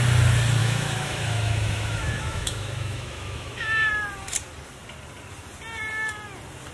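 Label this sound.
cat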